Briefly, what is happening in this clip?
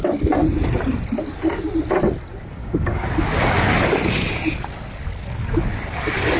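Choppy sea sloshing and splashing against a small boat's hull.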